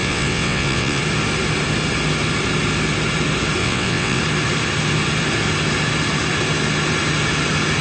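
Air sucking steadily into the vacuum jacket of a 0.7 T MRI magnet through its partly pulled O-ring vacuum plug, a constant rushing hiss as the insulating vacuum is released.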